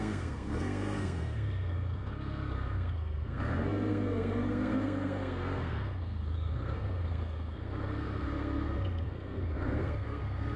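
Can-Am ATV engine running under way, its pitch rising and falling repeatedly as the throttle is opened and eased off.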